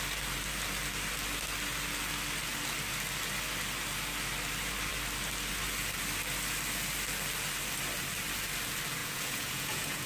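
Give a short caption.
Clams and frozen mixed vegetables sizzling steadily in a hot wok, with occasional short taps and scrapes of a spatula as the food is stirred, the sharpest late on.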